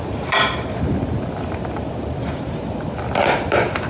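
Mostly quiet room tone, with a single sharp click about half a second in and a few light knocks near the end: a metal spoon striking a clear plastic container as crumbled tofu stuffing is mixed.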